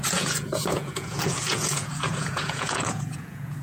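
Paper and cardboard being handled as a brochure is lifted out of a cardboard box: rustling with several short, sharp taps and crinkles, over a steady low hum.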